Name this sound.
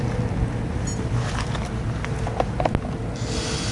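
drone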